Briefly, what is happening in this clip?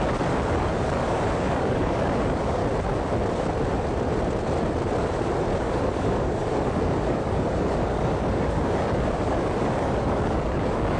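Motorcycle riding at a steady speed up a climbing road: engine running under load with wind rushing over the onboard microphone, a loud, even noise with no gear changes or breaks.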